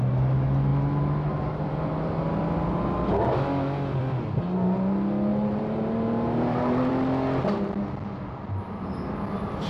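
Porsche 911 GT3 RS (991.2) naturally aspirated 4.0-litre flat-six, heard from inside the cabin under hard acceleration. Its note climbs steadily through the middle of the clip, then drops away about seven and a half seconds in as the car comes off the throttle.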